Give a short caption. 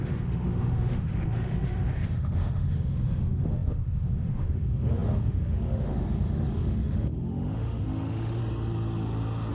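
ATV engine idling close by, with the engine note dropping and rising again in places and its level stepping up and down a few times.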